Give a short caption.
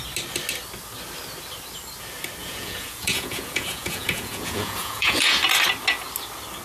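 Small clicks and scrapes of thread wraps on a fishing rod blank being pressed tight with a plastic packing tool to close the gaps.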